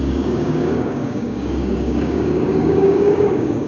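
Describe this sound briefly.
Rear-loading garbage truck running.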